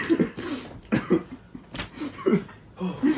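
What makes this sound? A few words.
cough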